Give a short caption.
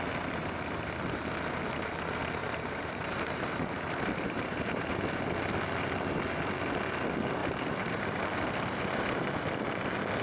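A motorcycle riding along at steady speed, heard from a camera on the bike: the engine runs under a steady rush of wind and road noise. It gradually gets quieter through the first two-thirds.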